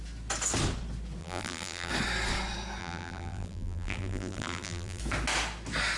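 A house door shut with a couple of knocks, then louvered swinging saloon doors pushed open with a short run of knocks near the end.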